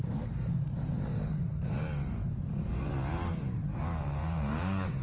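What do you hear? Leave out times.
Two-stroke Husqvarna enduro motorcycle running hard.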